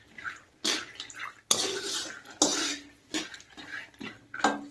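Wire-mesh skimmer stirring almonds roasting in ghee in an aluminium kadai: several sudden scraping, clattering strokes of metal mesh against the pan and the nuts, over a sizzle.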